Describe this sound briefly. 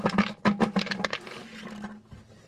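Stone and mud work on a wall.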